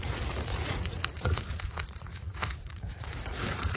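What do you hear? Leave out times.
Small feather-stick campfire crackling with scattered sharp pops, while bundles of dry twigs are laid onto it and rustle against the burning sticks.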